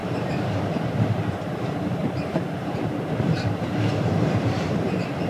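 Steady low rumble and drone of a ferry underway, heard on its open deck, with a faint steady hum and a few faint light ticks.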